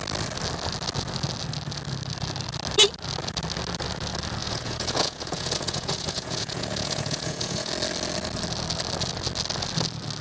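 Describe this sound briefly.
Motorcycle engine running steadily on a ride through city traffic, with an even hiss of wind on the microphone and other vehicles around.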